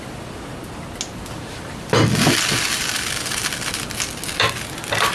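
Olive oil in a stainless steel frying pan: a sharp knock about two seconds in, then a sizzle that fades over the next couple of seconds, followed by a few light clicks of a metal spoon against the pan.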